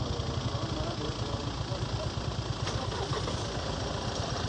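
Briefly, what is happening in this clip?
Mahindra Scorpio SUV's engine running close by as the vehicle moves off slowly, a steady low, rapid engine beat.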